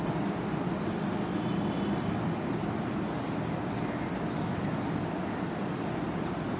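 Steady, even background noise, with the soft sound of a marker writing on a whiteboard.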